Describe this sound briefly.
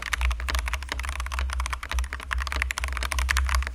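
Continuous fast typing on a CMK87 mechanical keyboard with stock, unmodded Ice Mint switches: a dense stream of key clacks.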